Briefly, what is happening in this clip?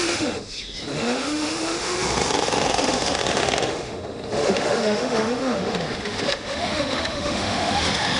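Electric motor and geared drivetrain of a 1/10-scale RC crawler whining as it climbs dirt mounds. The pitch rises and falls with the throttle, and it cuts out briefly several times when the truck stops.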